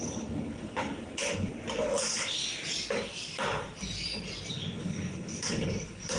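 Metal slotted spoon clinking and scraping against a metal cooking pot while sliced onions are stirred in oil, with several sharp clinks spread through the stirring.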